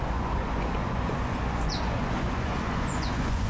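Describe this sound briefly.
Steady rushing outdoor background noise.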